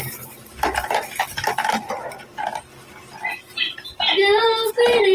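Plastic stirring stick clicking and knocking in a plastic basin of liquid soap mix. About four seconds in comes a high, wavering cry lasting about two seconds, the loudest sound.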